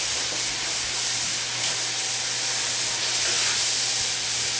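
Bite-sized chicken pieces sautéing in melted butter in a frying pan, making a steady frying sizzle.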